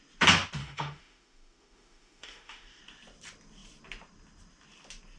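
Wiring loom tape pulled off the roll with a loud rip about half a second in, then quieter crinkling and small clicks as the tape is wound round a motorcycle's wiring harness.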